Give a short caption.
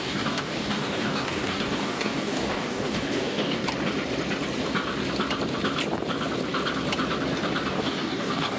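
Case steam traction engine running under load as it pulls a plow through soil, a steady rhythmic clatter mixed with the rattle of the plow frame.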